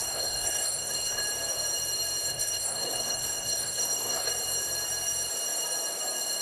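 Electric school bell ringing for the change of class, one continuous high-pitched buzzing tone held without a break, over the noise of students pouring out of class.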